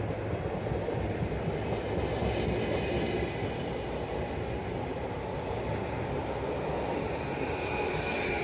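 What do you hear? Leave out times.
PKP Intercity ED160 electric multiple unit running by.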